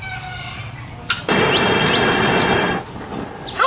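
Portable gas stove being lit: a click, then a steady rush of burning gas for about a second and a half that stops abruptly. A few bird chirps sound over it.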